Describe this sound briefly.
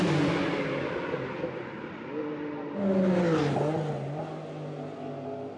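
Group C sports-prototype race car engines: a car at speed fading away.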